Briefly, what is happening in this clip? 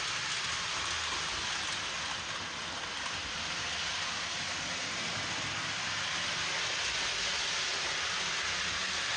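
Model trains running on a home layout: a steady hissing noise of small wheels on track and electric motors.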